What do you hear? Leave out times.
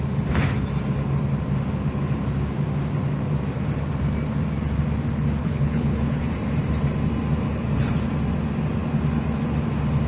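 Cummins ISM diesel engine of a 2001 Gillig Phantom transit bus with Allison B400R transmission, cruising at freeway speed, heard from inside the cabin with road noise.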